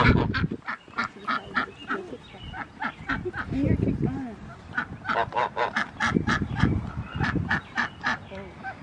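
Domestic waterfowl calling over and over, short calls in quick runs of about three or four a second, with a pause in the middle.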